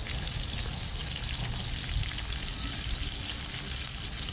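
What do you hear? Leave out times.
Sliced pork frying in oil in a steel wok, a steady sizzle, with the meat still raw and just starting to cook.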